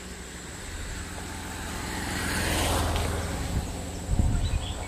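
Motor vehicle passing on the road: a steady low engine hum with a wider rushing sound that swells to a peak about three seconds in and then fades. A burst of low rumble follows near the end.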